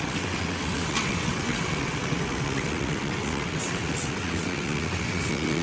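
A heavy diesel tractor unit hauling a loaded shipping container on a skeletal trailer drives slowly past: steady engine note with tyre and road noise, and a few light clicks from the rig.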